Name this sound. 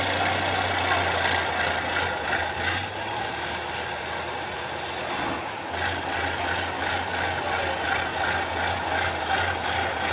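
truck engine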